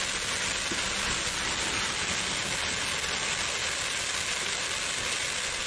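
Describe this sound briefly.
Two dragon wand handheld firework fountains burning with a steady hiss.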